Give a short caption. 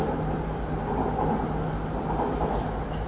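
Inside a moving MRT Purple Line metro train: a steady rumble of the carriage running on the rails, with a constant low hum underneath.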